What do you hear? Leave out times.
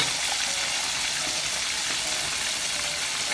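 Striped bass fillets sizzling steadily as they fry in oil in a pan.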